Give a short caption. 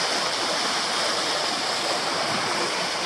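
The Arve River rushing over rock cascades: a steady wash of white water.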